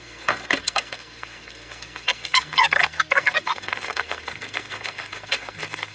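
Footsteps crunching and squeaking on packed snow: a run of uneven crunches, with a cluster of high squeaks midway.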